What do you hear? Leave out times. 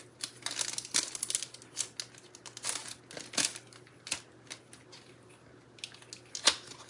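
Clear plastic packaging of a craft die set crinkling and rustling in the hands as it is handled and the contents are slid out, in irregular bursts.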